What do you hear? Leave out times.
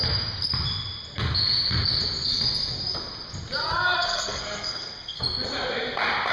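Basketball game on a hardwood gym court: the ball bouncing repeatedly, with indistinct players' voices echoing in the large hall.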